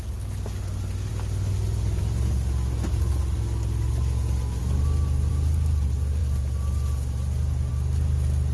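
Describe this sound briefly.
Side-by-side UTV engine running under way, heard from the cab: a steady low drone with a faint whine that rises and falls with the throttle.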